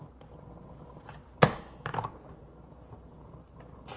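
Espresso gear being handled at the machine: one sharp hard clack about one and a half seconds in, with a few softer clicks around it.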